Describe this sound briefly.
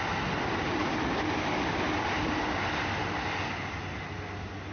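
JR E235-1000 series electric train pulling into the platform.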